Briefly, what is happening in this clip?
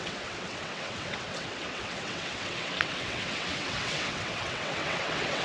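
Steady hiss of sleet and wet snow falling, with a few light ticks of ice pellets or drops striking.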